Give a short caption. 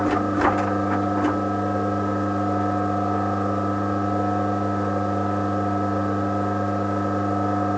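A sewing machine stitching leather in runs of rapid stitching: a few short runs early on.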